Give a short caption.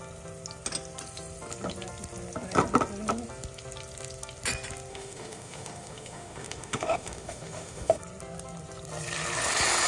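Garlic cloves sizzling in hot oil in a nonstick pan.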